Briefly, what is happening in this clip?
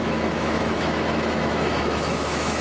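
Kaishan KL511 top-hammer hydraulic drill rig running at drilling work: a loud, steady machine noise of its power pack under the rapid rattle of the Montabert HC170 hydraulic rock drill.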